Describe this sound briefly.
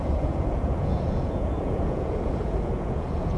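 Steady rumble of jet airliner engines.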